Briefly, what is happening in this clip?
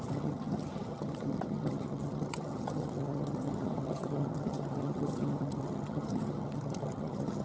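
Footsteps of someone walking on pavement over a steady outdoor background noise.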